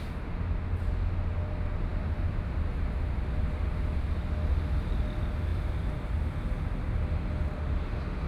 walking on the Road, Traffic Sound, Aircraft flying through
5 May 2014, 14:29